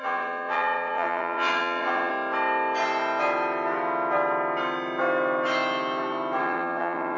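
Church bells ringing a peal: overlapping struck bells, a new strike about twice a second, cutting off suddenly near the end.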